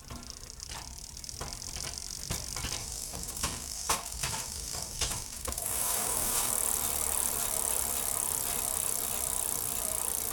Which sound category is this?
Sound effects > Other mechanisms, engines, machines